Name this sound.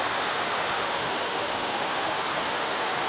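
waterfall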